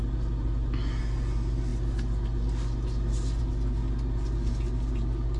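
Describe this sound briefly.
A steady low rumbling hum, with a few light clicks and knocks as copper pipe and fittings are handled.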